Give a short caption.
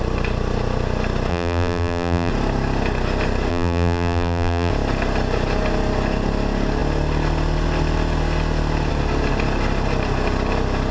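Polaris RZR side-by-side's engine running under way, heard from inside the cab over road and wind noise.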